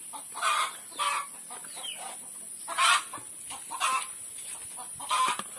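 Chickens clucking: a string of short calls, roughly one a second.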